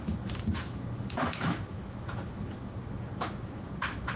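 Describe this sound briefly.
Scattered light clicks, taps and rustles of hands handling an Emax Hawk 5 quadcopter's frame, parts and wiring.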